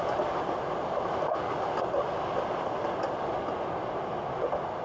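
Metal spoon clinking and scraping against a saucepan while stirring vegetables, a few irregular light taps, the loudest about one and a half seconds in.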